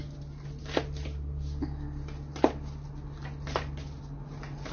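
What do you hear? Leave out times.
A deck of tarot cards being shuffled by hand: scattered soft taps and clicks.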